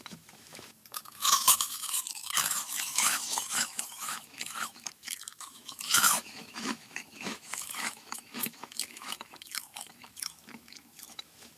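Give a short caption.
Close-miked crunching and chewing of a meringue cookie with a pretzel pressed onto it, dense crisp crackles throughout.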